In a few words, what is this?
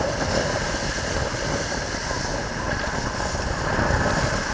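wind noise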